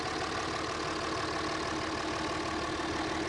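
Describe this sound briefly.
Dodge Ram Cummins inline-six turbo diesel idling steadily.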